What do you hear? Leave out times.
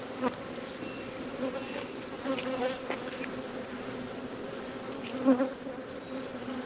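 Honey bees buzzing in a dense, steady drone over an opened hive: a colony stirred up by the inspection.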